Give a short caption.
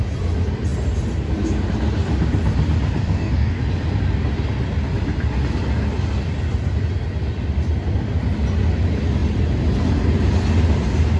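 Freight cars of a Florida East Coast Railway train, open hoppers and covered hoppers loaded with rock and fly ash, rolling past.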